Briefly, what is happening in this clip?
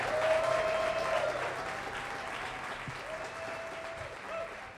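Audience applauding and cheering, with a few whooping voices riding over the clapping.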